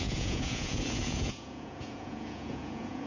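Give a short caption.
Rotary double-head honey spoon filling and sealing machine running with a steady mechanical hum.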